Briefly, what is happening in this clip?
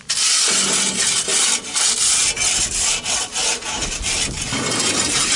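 Steel shovel blades scraping caked soil off the steel floor of a tipped tractor dump trailer, in repeated grating strokes.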